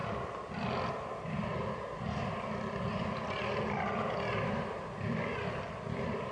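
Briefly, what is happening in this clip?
Rutting fallow deer buck groaning.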